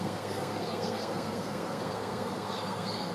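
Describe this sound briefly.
A low, steady outdoor rumble.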